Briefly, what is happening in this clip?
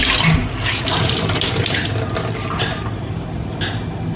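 Kitchen tap running into a sink.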